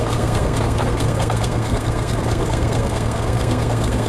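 Embroidery machine running a satin stitch: a steady hum with fast, light ticking of the needle.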